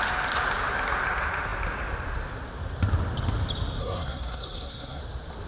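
Basketball being dribbled on a hardwood gym floor, bouncing with low thumps, and sneakers squeaking in short high chirps as players move and cut on the court.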